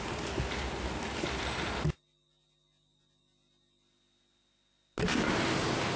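Low hiss of an open microphone in a quiet room, broken by a sharp click a little over one and a half seconds in; the sound then cuts out completely for about three seconds before the hiss comes back.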